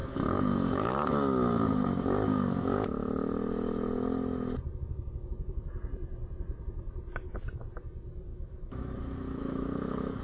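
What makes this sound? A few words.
dirt bike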